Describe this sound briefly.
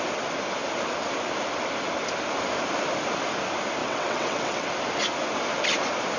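Steady rushing wash of sea water along the hull of a ship under way.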